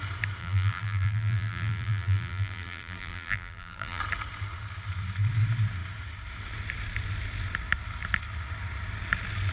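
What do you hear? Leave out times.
Wind rumbling on the microphone of a pole-mounted GoPro and the snowboard sliding over packed snow, with many small clicks and scrapes.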